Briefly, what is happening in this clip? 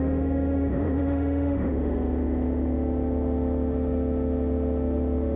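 Indian FTR1200's V-twin engine running under way on the road, its pitch stepping up and down a few times with gear changes and throttle.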